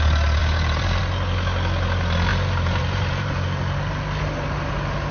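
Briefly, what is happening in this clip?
Small crawler bulldozer's diesel engine running steadily under load as it pushes dirt, its low note stepping up and down a few times, with occasional short knocks.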